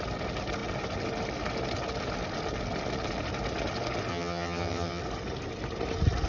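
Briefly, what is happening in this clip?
Thick tomato pasta sauce bubbling and popping steadily in a stainless steel pot on high heat as it comes up to a boil.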